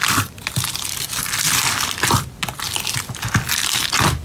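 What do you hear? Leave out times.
Slime being squeezed, poked and kneaded by hand, including a slime packed with foam beads: runs of sharp wet crackles and small pops.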